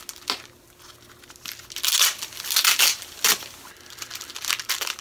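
Clear plastic wrapping on a silver bar crinkling and tearing as it is pulled open by hand, in a cluster of loud rustles about two to three and a half seconds in, with fainter rustling after. A single sharp click comes about half a second in.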